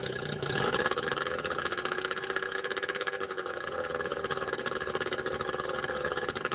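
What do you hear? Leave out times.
Yamaha 9.9 two-stroke outboard, running on flushing muffs out of the water.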